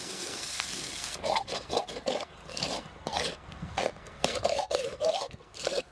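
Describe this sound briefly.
Lobster pieces, onions and chillies sizzling in a steel pot as they are stir-fried.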